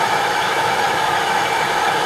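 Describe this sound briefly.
Steady hissing roar of a handheld gas torch flame playing on a copper aeolipile, mixed with steam jetting from the aeolipile's nozzles as it drives the RC helicopter rotors round.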